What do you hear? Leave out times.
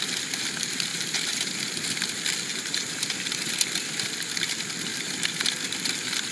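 Burning cardboard box crackling, with irregular sharp crackles and pops over a steady hiss.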